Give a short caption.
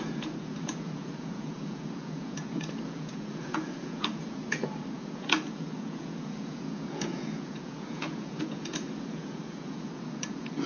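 Socket wrench clicking on a crankshaft bolt as it is run down into the harmonic balancer: scattered sharp metal clicks and two short runs of ratchet clicking, over a steady low hum.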